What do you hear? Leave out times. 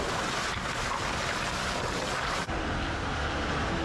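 Wind rushing over the microphone above a low vehicle rumble.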